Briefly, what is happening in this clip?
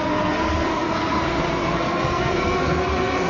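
Electric S-Bahn train pulling away.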